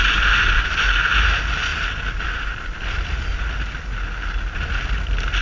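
Wind buffeting the microphone of a camera on a moving KTM Duke motorcycle, with the bike's engine running underneath in a steady low rumble; it eases a little in the middle.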